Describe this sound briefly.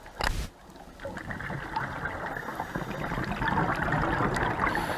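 Underwater sound through a dive camera's housing: a steady low bubbling wash.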